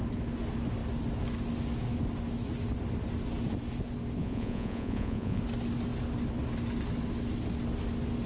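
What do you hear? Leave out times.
Evinrude 90 HO outboard motor running steadily with the boat under way, its steady engine hum over the rush of wind on the microphone and water along the hull.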